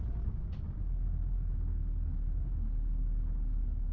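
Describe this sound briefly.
Road vehicle engine running with a heavy, loud rumble, its pitch rising and falling several times as it accelerates and changes gear.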